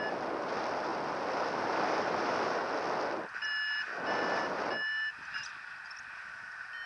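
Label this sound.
variometer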